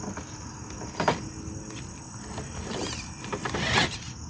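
Traxxas TRX-4 RC crawler's small electric motor and geared drivetrain whirring faintly as it creeps over a concrete slab, with scattered clicks and scrapes of tyres and chassis on the rough concrete. Crickets chirp steadily behind it.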